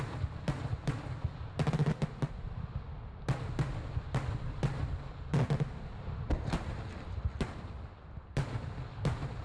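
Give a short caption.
Daylight aerial fireworks salutes bursting in rapid succession.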